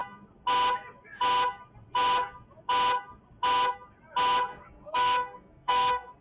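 Car horn blaring in a steady, even on-off pattern, nine short blasts at the same pitch about three quarters of a second apart, as a car alarm sounds. It breaks off near the end and then starts again.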